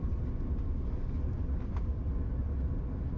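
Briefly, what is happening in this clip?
Cabin noise of a Bombardier CRJ-700 regional jet landing and rolling out on the runway: a steady, heavy low rumble.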